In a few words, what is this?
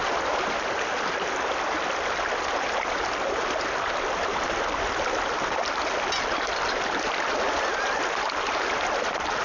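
stream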